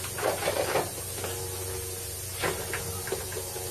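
Scattered faint knocks and rattles of a work light on its stand being handled and set up beside the bench, over a steady low hum.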